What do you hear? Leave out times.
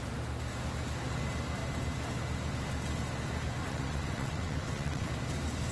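Diesel engine of a Volkswagen 17.230 OD city bus running steadily, a constant low, even sound with no change in speed, and a thin high whine held over most of it.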